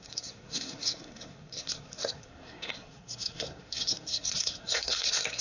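A small square of paper being unwrapped from around a stone: faint, irregular crinkles and rustles that get busier toward the end.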